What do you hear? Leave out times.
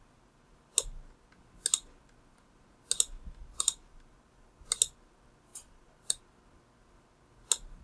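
Computer mouse button clicking, sharp separate clicks at an irregular pace, some in quick pairs, as items are picked and added in a software dialog.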